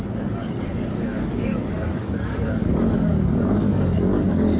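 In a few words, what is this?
traffic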